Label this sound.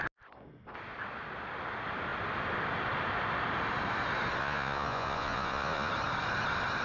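dam overflow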